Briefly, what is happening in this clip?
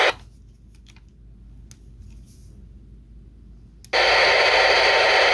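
Midland F-20 FRS walkie-talkie's speaker receiving short transmissions as spells of radio hiss that cut in and out, with near silence between them.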